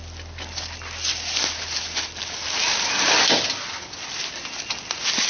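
Culvert pipe section being rolled and pushed over grass and forest litter: uneven swells of rustling and scraping with a few small knocks, loudest about three and a half seconds in and again near the end.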